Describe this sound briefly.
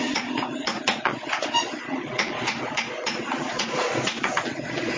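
Wooden mallet striking a wood-carving chisel as it cuts into a wooden door panel, a quick irregular run of sharp taps.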